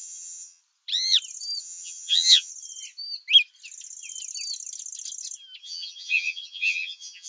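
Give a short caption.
Songbirds chirping and singing in short, sweeping notes over a high, steady insect trill.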